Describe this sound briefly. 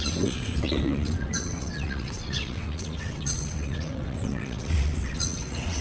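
Small birds chirping and twittering.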